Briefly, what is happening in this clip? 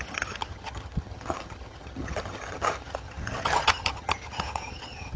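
Clicks and scuffs, most likely a Staffordshire bull terrier's claws on concrete paving as it walks, with a few short rustling bursts over a steady low rumble.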